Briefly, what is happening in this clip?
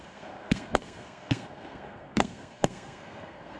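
Fireworks display.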